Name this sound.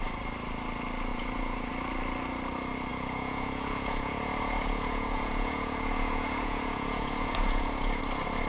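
motorcycle engine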